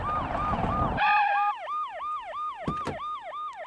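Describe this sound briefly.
Police siren in a fast repeating yelp.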